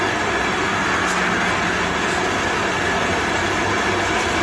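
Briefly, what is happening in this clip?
Passenger train running at speed, heard from inside the driver's cab: a steady rolling rumble with a low hum.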